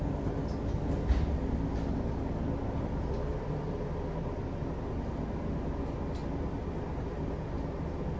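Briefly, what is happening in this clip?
MAN Lion's City G articulated bus's engine idling, a steady low rumble heard from inside the passenger cabin.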